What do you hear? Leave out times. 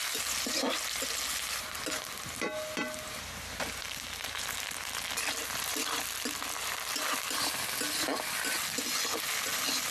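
Sliced onions and green chillies sizzling in hot oil in a metal kadai, with a metal spatula scraping and clicking against the pan as they are stirred.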